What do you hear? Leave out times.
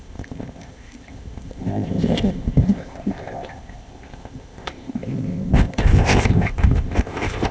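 Muffled underwater water noise: bubbling and gurgling in irregular surges.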